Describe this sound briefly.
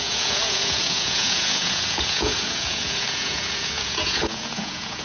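Fern greens sizzling in hot oil while being stirred with a metal spatula, which scrapes and knocks against the pan.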